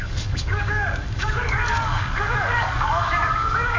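A radio receiver being tuned: short warbling whistles and scraps of garbled sound over a steady low hum. About three seconds in, a long held tone slowly rises in, sounding like an air-raid siren heard over the radio.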